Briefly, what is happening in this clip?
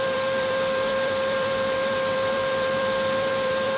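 DC TIG welding arc on steel, fed by a Kemppi TIG welder, burning steadily: a constant buzzing tone over a soft hiss, with no crackle or spatter.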